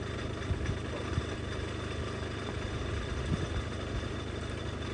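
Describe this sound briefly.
Yanmar ten-row rice transplanter running steadily with a loud engine note.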